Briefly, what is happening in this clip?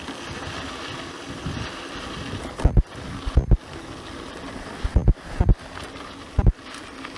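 Mountain bike riding on a dirt track: a steady rumble of tyres and mechanical rattling from the bike, broken by repeated sharp knocks as it jolts over bumps.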